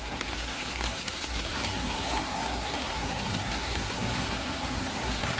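Steady hiss of rain falling, with a heavy truck engine running underneath; about one and a half seconds in, a steady whine from the engine becomes clearer.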